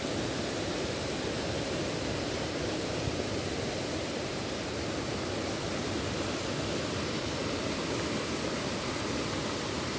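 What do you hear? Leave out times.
Muddy river in flood rushing through rapids and pouring over a waterfall: a steady, unbroken rush of water.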